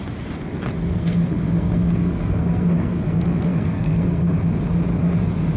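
Brass HO-scale model of a Southern Pacific MC-4 cab-forward locomotive running on track: a steady motor and gear hum over wheels rolling on the rails, growing louder about half a second in, with a few faint clicks.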